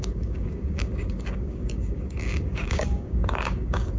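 Plastic action figure being handled and posed: scattered small clicks and rustles of its parts under the fingers, with a dull bump near the end.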